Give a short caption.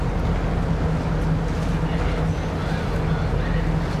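A large yacht's engine running steadily as the boat motors along: an even, low drone with a constant hum in it.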